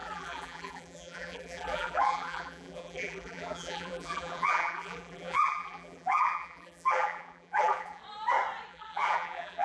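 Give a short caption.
A dog whining and yipping.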